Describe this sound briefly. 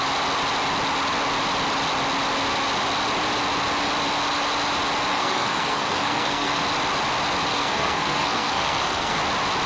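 A radio-controlled model airplane's motor and propeller running steadily in flight, heard close up from a camera on the plane, with a steady rush of air.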